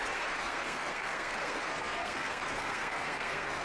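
Studio audience applauding: steady, sustained clapping from many hands.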